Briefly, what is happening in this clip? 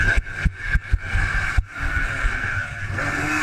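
Motocross bike engine recorded from the rider's helmet, revving up in rising sweeps and dropping back again and again as it shifts through the gears and throttles on and off, over a steady rush of noise.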